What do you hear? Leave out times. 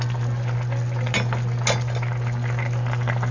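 A pot of bottle-gourd and misua soup bubbling at a rolling boil over a steady low hum.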